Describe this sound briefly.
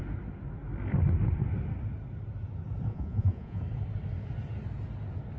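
Distant fireworks.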